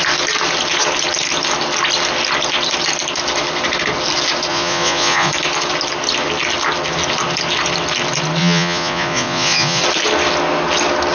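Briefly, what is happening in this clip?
Bleach solution splashing in a plastic basin as rubber-gloved hands knead and swish a black garment soaking in it, with irregular splashes and drips throughout.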